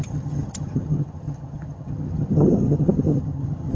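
Wind buffeting the microphone in uneven low gusts, loudest in the second half, with rustling and a few light clicks from climbing gear being handled.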